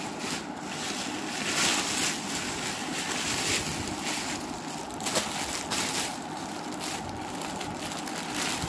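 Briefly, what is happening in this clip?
Irregular rustling and handling noises over a steady background hiss, as things are searched through and picked up.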